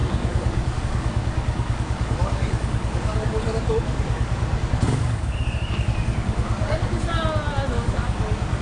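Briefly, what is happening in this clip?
Motorcycle engine running at low speed in slow traffic, a steady low throb.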